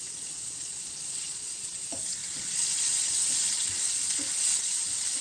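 Cumin and carom seeds, chilli flakes and coriander leaves sizzling in a spoonful of hot oil in a nonstick pan while a spatula stirs them, a tempering for the dish. The sizzle is steady and gets louder about two and a half seconds in.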